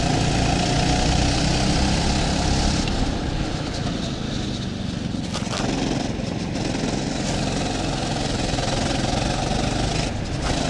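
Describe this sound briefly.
Go-kart engine running under load, heard from on board the kart.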